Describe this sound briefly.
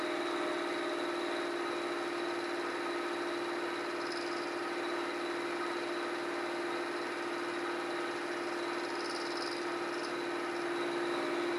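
Knee milling machine running an end mill through a metal block: steady machine hum and cutting noise.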